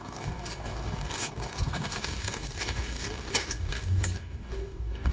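Hands rummaging through a cardboard box of parts: plastic bags crinkling, with scattered crackles and small clicks and knocks as parts are handled.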